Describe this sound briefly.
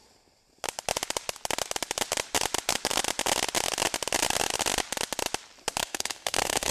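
Ground fountain firework spraying sparks.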